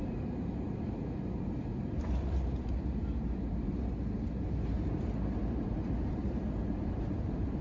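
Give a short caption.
Cabin noise of an Airbus A321neo through its landing: a steady rush just above the runway.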